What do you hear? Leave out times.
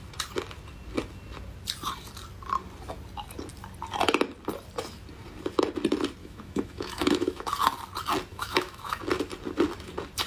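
Close-miked crunching and chewing of hard ice chunks.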